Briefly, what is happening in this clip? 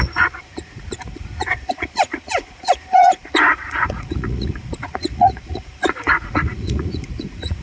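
German shorthaired pointer whining in repeated bursts of quick, pulsed whimpers.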